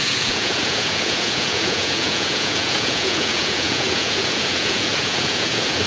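Steady rain falling on a small stream and the wet leaves along its bank, an even hiss that does not change.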